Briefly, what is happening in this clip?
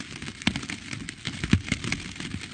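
Steady rain, its individual drops heard as a dense, irregular stream of ticks and taps.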